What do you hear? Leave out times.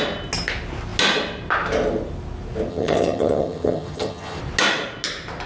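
A broken chunk of forged steel-and-copper billet knocked and set down on a steel vise's jaws: a series of sharp metal-on-metal clinks and knocks.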